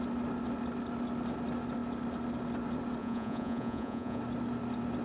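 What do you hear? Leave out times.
Drill press motor running steadily as a small bit bores pilot holes into a wooden cabinet door.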